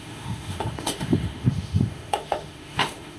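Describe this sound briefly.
Scattered clicks and taps from handling a multimeter and its probes.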